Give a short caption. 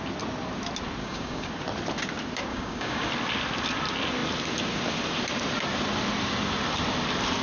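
Raw eggs being cracked one after another into small egg-bread tins: sharp, irregular clicks and taps of shell and metal. Street traffic hums underneath.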